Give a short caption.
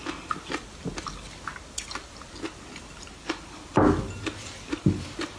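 Chewing and crunching of raw carrot sticks and other raw vegetables, in many small irregular crunches.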